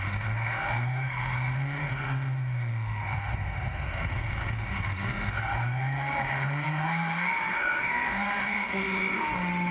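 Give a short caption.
Go-kart engine heard from on board.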